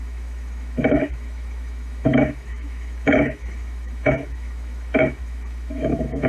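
Tomato slices being patted and pressed into a cornmeal and breadcrumb coating on a ceramic plate: about five short knocks, roughly one a second, then a brief scuffle near the end.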